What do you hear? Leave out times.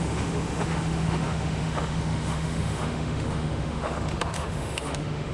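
Full-size pickup truck's engine idling steadily, a constant low hum.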